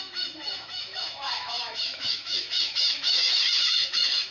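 Maritacas, small Brazilian parrots, calling in a fast string of harsh calls, several a second. The calls grow loudest from about three seconds in.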